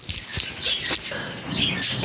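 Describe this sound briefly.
A white-faced capuchin monkey scrambling and leaping about a wire-mesh enclosure and grabbing the phone: irregular knocks, bumps and rattles.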